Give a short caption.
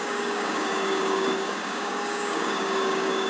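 A 6-gallon, 2.25-horsepower wet/dry shop vacuum running steadily, a motor whine over the rush of air, its hose nozzle being worked over upholstery.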